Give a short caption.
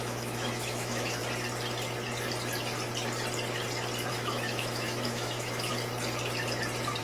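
Saltwater aquarium's water circulation: steady trickling and dripping of moving water over a constant low hum from the tank's running equipment.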